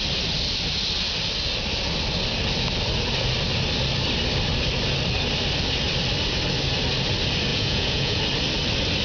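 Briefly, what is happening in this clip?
Mount Washington Cog Railway steam cog locomotive No. 9 "Waumbek" moving slowly, giving a steady hissing rush with a low rumble underneath.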